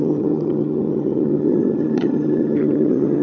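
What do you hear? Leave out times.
A few faint clicks.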